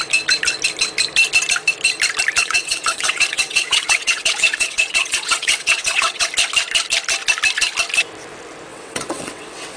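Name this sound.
utensil beating bowl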